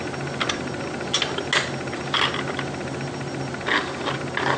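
A handful of separate sharp light clicks and taps from the plastic parts of a 3D-printed model transmission being handled and adjusted, the sharpest two close together a little before the middle.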